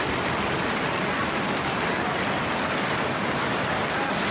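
Steady rushing of a muddy flood torrent swollen by rain, mixed with falling rain, an even wash of noise without a break.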